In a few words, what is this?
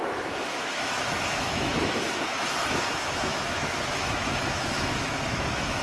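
military truck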